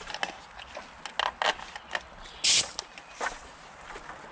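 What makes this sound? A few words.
air hose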